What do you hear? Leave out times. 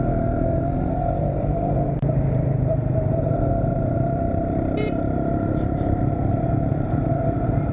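Honda motorcycle's engine running steadily while riding through busy city traffic, over a heavy low rumble of wind and road noise, with other motorcycles and cars around.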